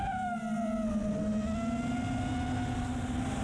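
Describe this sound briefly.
FPV racing quadcopter's brushless motors and propellers whining, recorded by the onboard camera, the pitch rising and falling with throttle through flips and rolls, over heavy wind and vibration rumble on the camera microphone.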